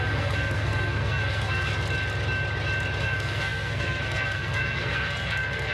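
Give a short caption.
The rear distributed-power diesel locomotives of a BNSF double-stack intermodal train, GE Dash 9-44CW and AC4400CW units, pull away with a steady low rumble.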